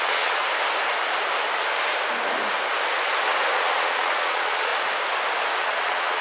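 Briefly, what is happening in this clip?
Steady, even rushing noise of wind and sea water heard from the deck of a cruise ship under way.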